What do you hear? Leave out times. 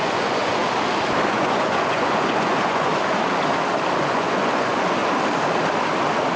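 Steady rush of a small waterfall and stream running over rocks.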